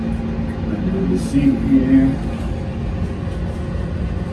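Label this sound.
hum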